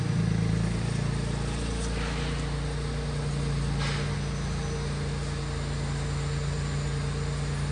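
Perodua Kancil 660's three-cylinder engine running at low revs as the car creeps up onto the alignment ramp. It swells briefly at the start, then settles into a steady drone.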